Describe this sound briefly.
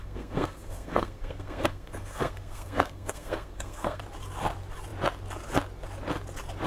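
Shaved ice being crunched and chewed in the mouth.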